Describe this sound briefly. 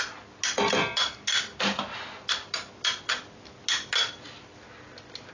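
Metal teaspoon clinking and scraping against the stainless steel head of an immersion blender and the steel pot, cleaning cherry jam off the blender. It makes a quick run of sharp clinks with a short ring.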